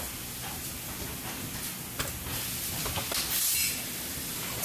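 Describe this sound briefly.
Pneumatic actuators and valves of a circuit-board test cell cycling: sharp clicks and several short hisses of exhaust air.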